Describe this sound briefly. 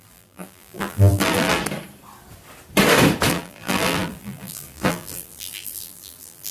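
A person's loud breathy exhales and hisses through clenched teeth in four or five bursts, one with a short groan, as a reaction to intensely sour candy. A few small knocks come just before the first burst.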